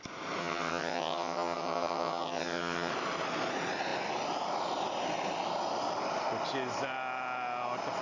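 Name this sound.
gas torch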